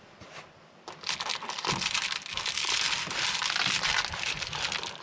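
Snack packaging crinkling and rustling as it is handled, starting about a second in and going on for about four seconds.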